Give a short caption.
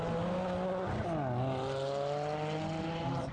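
Toyota GR Yaris rally car's turbocharged three-cylinder engine revving hard under acceleration. It rises in pitch again and again with quick gear changes, in several separate runs.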